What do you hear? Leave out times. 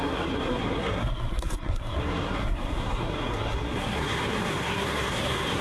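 Claas Lexion 8900 combine harvester running while harvesting canola: a loud, steady heavy-engine drone with the hum of its threshing and straw-chopping machinery.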